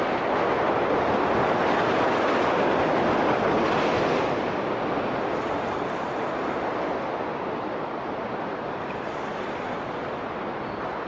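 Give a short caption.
Sea surf washing against the rocks of a breakwater, with wind on the microphone.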